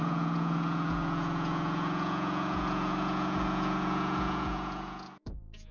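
A car engine held at steady high revs, easing down slightly in pitch, then cutting off abruptly about five seconds in; a few quieter short sounds follow.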